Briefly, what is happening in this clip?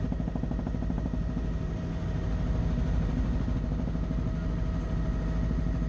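Helicopter in flight, heard from inside the cabin: a loud, steady rumble of rotor and engine with a constant whine at a few pitches over it.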